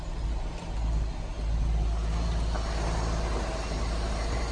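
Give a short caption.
Logging truck descending a steep, rough dirt road, heard from inside the cab: a steady low rumble of engine and road.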